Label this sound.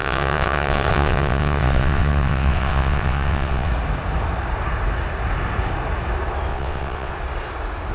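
jet airliner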